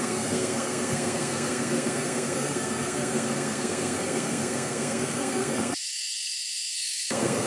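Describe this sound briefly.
Fireball-style forced-air heater just lit and running.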